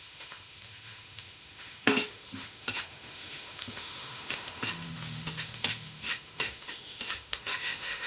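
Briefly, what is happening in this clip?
Chopped garlic, onion and ginger sizzling in a metal wok while a metal spatula stirs them, clicking and scraping against the pan again and again.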